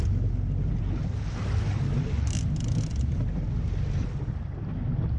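Wind buffeting an action-camera microphone on a boat at sea, a steady rough low rumble, with a brief hiss about two and a half seconds in.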